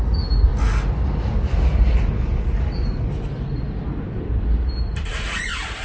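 Cabin noise of a Sheffield Supertram tram running along the track: a steady deep rumble from the wheels and running gear that gradually eases off. About four and a half seconds in, a hiss comes in over the rumble.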